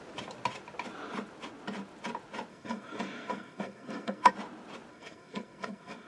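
A screw being run in with a screwdriver on the lifter shaft of a Singer 15-91 sewing machine: a run of faint ticks and scrapes, about two or three a second, with one sharper click about halfway through.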